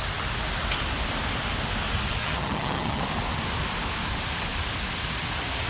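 Water pouring over a concrete spillway weir: a steady rush of falling water.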